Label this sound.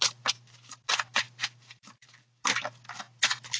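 shuffling cards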